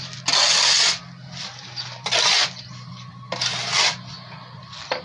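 Steel shovel scraping across a concrete floor into a pile of dry sand-and-cement mix: three gritty scrapes about a second and a half apart.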